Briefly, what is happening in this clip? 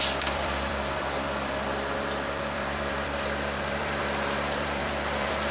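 Boat outboard motor running steadily under way.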